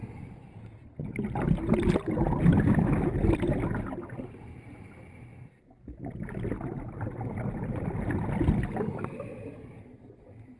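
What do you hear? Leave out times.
Scuba diver breathing through a regulator, heard through the camera's waterproof housing underwater.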